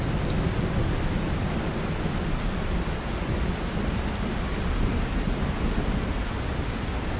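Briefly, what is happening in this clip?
Thunderstorm: steady rain falling.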